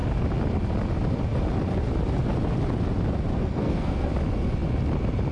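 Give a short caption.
Loud, steady wind rumble on a GoPro microphone riding a Suzuki M50 cruiser motorcycle at steady road speed on a very windy day, with a faint steady whine beneath it.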